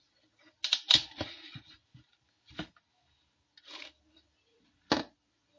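A knife cutting into a raw butternut squash held in a plastic basin: a series of short crunching cuts and knocks, the loudest cluster about half a second in and a sharp single knock about four and a half seconds in.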